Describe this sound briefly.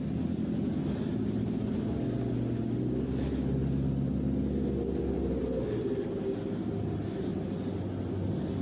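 4x4 pickup truck's engine running under load on a rough dirt track, its pitch rising and falling, with a few sharp knocks later on. Heard from the open truck bed.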